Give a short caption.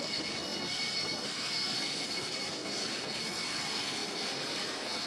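Turbofan engines of a FedEx MD-10-30 jet freighter spooling up.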